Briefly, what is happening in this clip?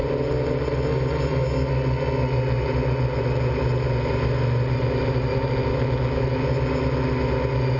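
MikroKopter L4-ME multicopter's electric motors and propellers, heard from the camera on board: a loud, steady buzz whose pitch wavers only slightly.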